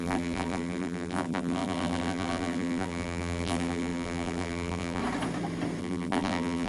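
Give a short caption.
Caterpillar backhoe loader's diesel engine running under hydraulic load while digging, its pitch dipping and recovering as the arm works.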